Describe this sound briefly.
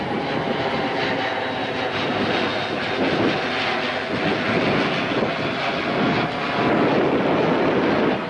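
Diesel engines of a Merlo telehandler and a Fendt 720 Vario tractor running while the telehandler scoops and lifts a bucket of muck to load the spreader, the engine note swelling and easing as it works.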